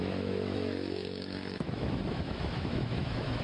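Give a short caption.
Heavy truck diesel engine running at road speed, heard from a vehicle moving alongside, with steady road and wind noise on the microphone.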